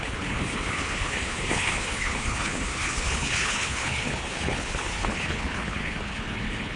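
Heavy rain falling on an umbrella and wet pavement, a steady hiss that swells and then fades between about one and a half and three and a half seconds in.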